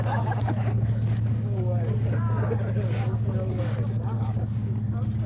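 Lifted Toyota 4x4 off-road truck's engine running at a steady idle, a constant low hum throughout, with people's voices chattering over it.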